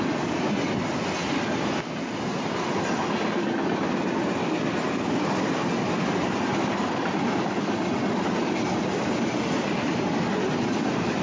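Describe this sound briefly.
Florida East Coast Railway freight train passing at close range.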